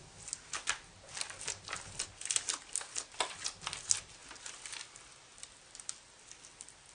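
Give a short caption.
Hands kneading and pressing glossy slime mixed with glitter and small beads.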